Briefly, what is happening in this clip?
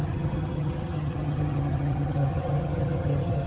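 London bus DW211's engine and drivetrain heard from inside the cabin while the bus is under way: a steady, heavy rumble.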